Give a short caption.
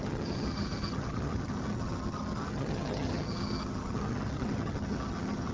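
Electric motor and propeller of a small FPV UAV heard through its onboard camera.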